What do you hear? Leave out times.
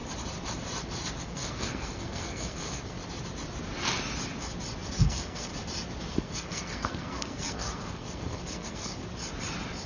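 Graphite pencil scribbling on paper: quick, faint, scratchy strokes that stop and start.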